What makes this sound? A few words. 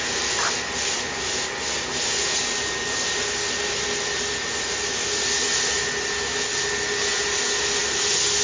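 fire hose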